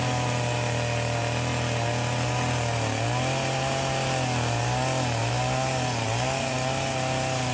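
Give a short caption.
Stihl 660 two-stroke chainsaw running at high revs as it cuts into a paulownia log, its pitch wavering under load.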